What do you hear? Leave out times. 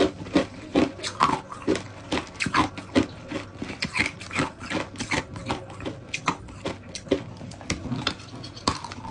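Hard ice chunks crunched between the teeth: rapid, irregular cracks and crunches.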